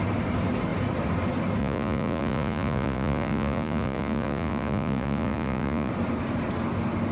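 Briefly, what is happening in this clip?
KHL-400 ring die organic fertilizer granulator running: a steady mechanical hum with low tones that holds even throughout.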